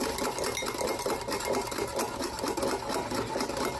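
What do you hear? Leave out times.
Metal wire whisk beating coffee powder, sugar and water against a glass bowl in rapid strokes, whipping the mixture into foam.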